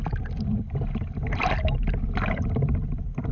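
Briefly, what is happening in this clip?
Wind rumbling on the kayak's deck-mounted microphone with scattered splashes of water against the hull.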